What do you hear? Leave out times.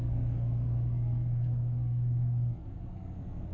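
Ford 6.7 L Powerstroke V8 turbo-diesel pulling the truck along, heard from inside the cab as a steady low drone that grows louder.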